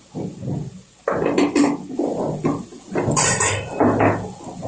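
Metal utensils clinking and scraping against a metal cooking pot in irregular clatters, starting about a second in, with a few sharp bright clinks.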